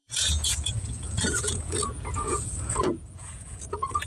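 Handling noise of a scoped air rifle being aimed: scattered small clicks and knocks, with one sharp, loud click about two and a half seconds in, over a faint steady high whine.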